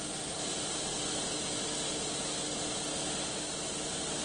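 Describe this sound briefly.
Milking machine's vacuum pump running: a steady mechanical drone with several held tones under a constant hiss.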